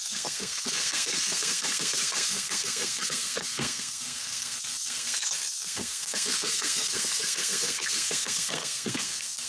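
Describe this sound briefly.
Meat pieces, garlic and onion sizzling in a hot aluminium wok, stir-fried with a metal spatula that clinks and scrapes against the pan. The hiss swells louder in stretches, with scattered sharp clicks.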